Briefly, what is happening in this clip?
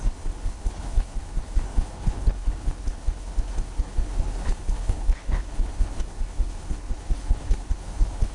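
Oil-paint brush dabbing and stroking on a stretched canvas on an easel.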